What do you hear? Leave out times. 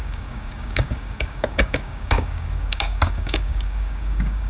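Typing on a computer keyboard: irregular keystrokes in quick runs with short pauses between them, over a faint low hum.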